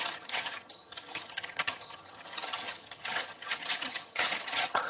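Gift wrapping paper rustling and crinkling in quick, irregular crackles as small hands pull at a wrapped present.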